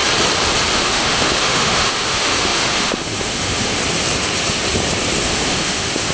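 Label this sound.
frying food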